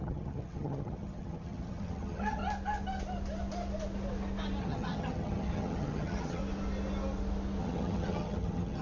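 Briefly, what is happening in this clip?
Steady low drone of a ship's engines and machinery, with water splashing in the pool and voices calling out a few times.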